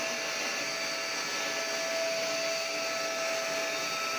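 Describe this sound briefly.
Kent Vortex 15-litre wet-and-dry vacuum cleaner running steadily. Its motor gives a constant whine over the rush of air drawn in through the long wand as it sucks dust and cobwebs off a wall.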